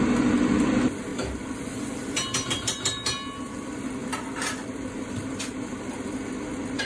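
Stirring in a Dutch pot, with a cluster of metal clinks about two and a half seconds in and a few lighter knocks later. Underneath, the air fryer's fan hums steadily, louder for the first second.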